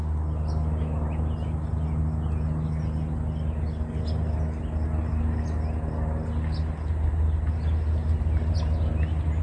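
Birds chirping here and there in short, scattered calls over a steady low drone.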